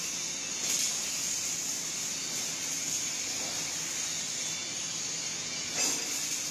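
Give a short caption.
Steady hiss and hum of industrial welding-robot machinery running.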